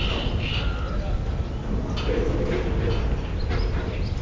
samochodzy przejeżdzają mostem, warsztaty z Jackiem Szczepankiem